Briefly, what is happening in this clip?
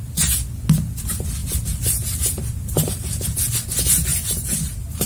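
Hands rolling and rubbing soft simit dough into ropes on a floured wooden board: a soft swishing rub that comes and goes, broken by a few light knocks, over a low steady hum.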